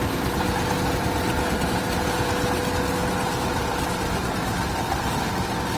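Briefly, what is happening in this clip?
Kubota DC-105X rice combine harvester running at work: its diesel engine and threshing machinery give a continuous, even drone with a steady whine through it.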